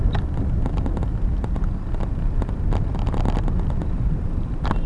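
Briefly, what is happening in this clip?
Riding noise from a camera mounted on a bicycle: a low rumble of wind and road, with frequent clicks and rattles from the bike and camera mount over the pavement.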